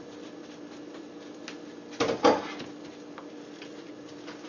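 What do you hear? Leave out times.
Metal serving spoon scraping and clicking against a frying pan as chow mein noodles are scooped out, in scattered knocks over a steady low hum.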